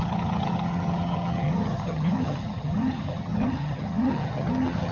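Porsche 911 rally car's flat-six engine held at steady revs, then revved in quick repeated rising bursts, about two a second, as the car barely moves.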